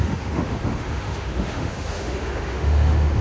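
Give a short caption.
Wind buffeting the microphone.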